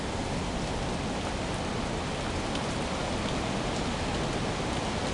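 Steady rushing noise of a severe thunderstorm: rain falling, with a fluctuating low rumble of wind on the microphone and faint ticks of drops.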